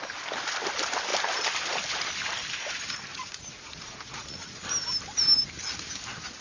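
White Swiss Shepherd puppies playing, with short high-pitched squeaks and whimpers in the second half. A sharp knock about five and a half seconds in is the loudest sound.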